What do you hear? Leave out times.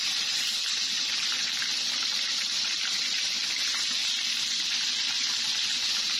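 Pork ribs sizzling steadily in hot oil in a stainless steel wok, an even hiss throughout.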